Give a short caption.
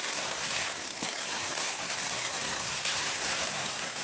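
Ground fountain firework spraying sparks.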